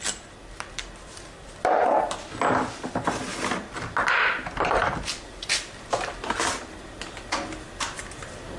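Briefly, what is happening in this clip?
Hammer blows on a metal punch held against a fishing feeder: sharp knocks with a short metallic ring, coming in three bursts.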